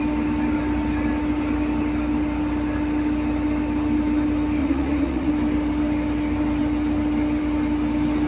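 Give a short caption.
City bus cabin noise while riding: engine and road noise under a steady hum.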